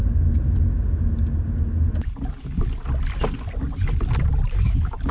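Kayak out on the water: a steady low rumble of wind and water on the microphone. From about one and a half seconds in come irregular splashes and knocks, with a thin high insect trill over them.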